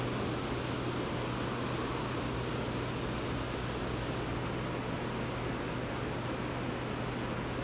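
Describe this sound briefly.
Steady vehicle noise in two parts.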